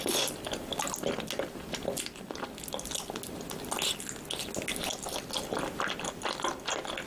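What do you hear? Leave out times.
A person biting and chewing pieces of spicy braised pig's tail, heard up close as a steady, irregular run of short clicks and smacks.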